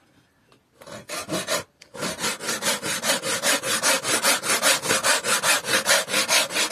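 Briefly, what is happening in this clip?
Hand saw cutting into a wooden board in fast, steady back-and-forth strokes: a test cut with the freshly sharpened saw.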